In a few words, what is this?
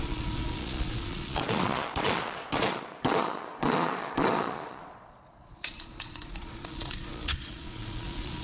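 gunshot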